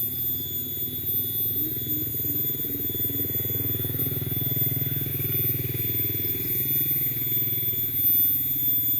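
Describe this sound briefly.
A coucal calling in short runs of deep, evenly spaced hoots, a few at a time.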